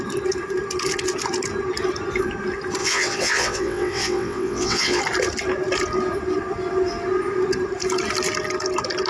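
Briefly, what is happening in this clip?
Cracked wheat being pushed by hand out of a plastic tub into a pot of tomato-based liquid, landing in a series of short wet splashes.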